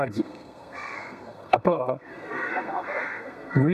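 Crow cawing: several harsh, raspy calls, one about a second in and a few more in the second half. A single sharp click sounds midway.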